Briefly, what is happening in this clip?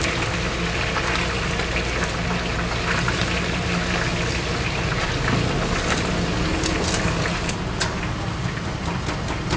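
Hot oil bubbling and sizzling in a wok as food deep-fries, over a steady low hum, with metal tongs clicking sharply against the steel strainer and rack a few times.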